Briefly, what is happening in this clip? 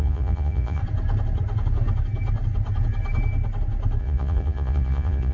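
Steady wind rumble on the microphone of a camera riding on a moving miniature train's locomotive, over the train's running noise, with faint high squeaky tones coming and going.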